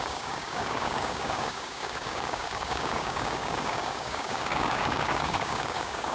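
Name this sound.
wind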